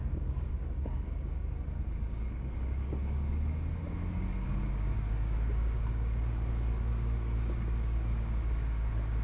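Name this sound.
SUV engine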